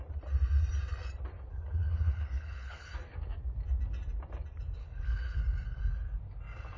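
Ambient soundtrack: a steady deep rumble under four airy, high tonal swells that each rise and fade within about a second.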